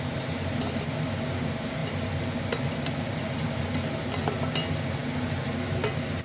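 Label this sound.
spatula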